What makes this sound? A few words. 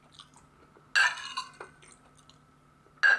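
chewing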